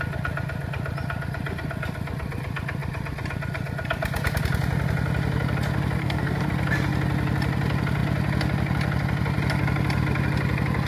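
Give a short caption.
Single-cylinder diesel engine of a Kubota walk-behind two-wheel tractor running steadily.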